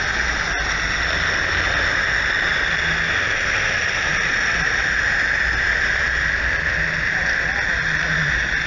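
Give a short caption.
Steady underwater noise picked up by a submerged camera.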